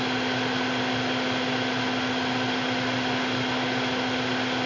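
A steady machine hum, fan-like, with a constant low tone running under an even hiss.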